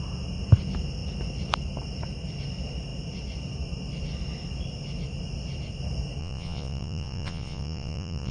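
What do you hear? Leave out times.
A steady chorus of night insects: several high, shrill trilling tones that pulse at an even rhythm, over a low rumble.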